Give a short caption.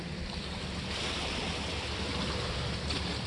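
Wind buffeting the microphone over the steady wash of sea waves against the granite blocks of a breakwater, with a few brief louder splashes or gusts.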